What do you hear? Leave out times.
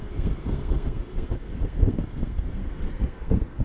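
Wind buffeting the microphone on a moving Honda PCX125 scooter, a gusty low rumble, with the scooter's single-cylinder engine running steadily underneath at cruising speed.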